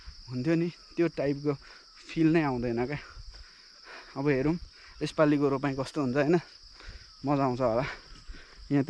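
A steady high-pitched insect chorus, with a man's voice talking in short phrases over it.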